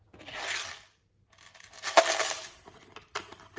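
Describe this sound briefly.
Sequins and glitter shaken out of small containers onto slime in a glass tray.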